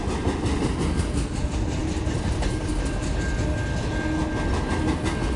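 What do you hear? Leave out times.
Freight train of autorack cars rolling past: a steady heavy rumble of steel wheels on rail.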